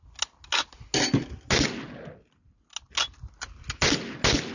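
M1 Carbine firing semi-automatic: a string of about eight shots at an uneven pace, two to three a second, each crack followed by a short echo.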